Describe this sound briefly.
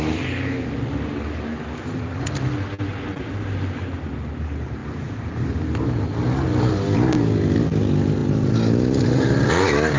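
Motocross sidecar outfits racing on the track, their engines revving up and down through the gears.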